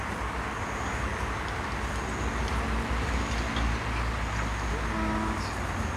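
Steady low outdoor rumble, with a sharp click right at the start.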